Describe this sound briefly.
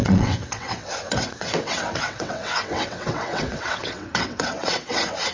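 A spoon scraping and stirring round a metal saucepan through a thick, gel-like hibiscus and cornstarch mixture as it thickens on the heat.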